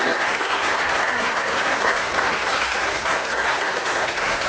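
Congregation applauding: dense, steady clapping from many hands.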